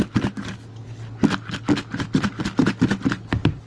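Shrimp in marinade being shaken by hand inside a covered plastic bowl: a fast, even run of knocks and rattles, about four a second, that stops shortly before the end.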